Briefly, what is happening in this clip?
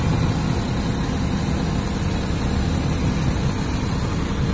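Maruti Suzuki Alto's three-cylinder petrol engine idling steadily after a half overhaul with new piston rings, head gasket and timing belt. The mechanic calls it silent and running perfectly.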